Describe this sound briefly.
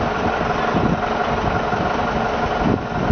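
Excavator engine idling steadily with an even hum, holding a hung concrete well element while it is lowered into place.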